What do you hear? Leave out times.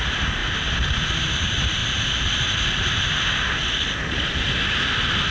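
Small motorboat under way: its engine running steadily, with water rushing past the hull and wind buffeting the microphone.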